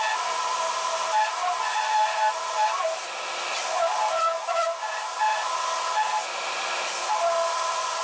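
Belt sander running with a half-inch stainless steel turbo flange pressed against the abrasive belt: a steady loud hiss with wavering squealing tones as the metal is ground, surfacing the weld-warped flange flat. It goes briefly lighter about two and a half to three and a half seconds in, as the part is lifted off to check it.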